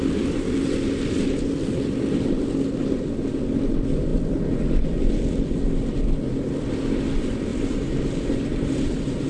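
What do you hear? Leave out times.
Dewulf Kwarto self-propelled chicory harvester running in the field: a steady engine drone with a constant low hum.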